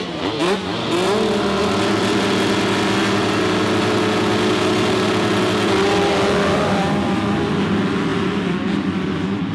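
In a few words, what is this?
motocross bike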